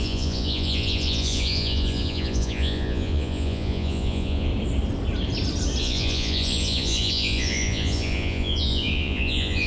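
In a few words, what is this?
birds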